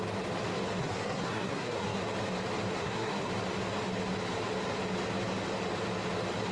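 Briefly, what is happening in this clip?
Kitchen range hood extractor fan running: a steady whir with a low hum.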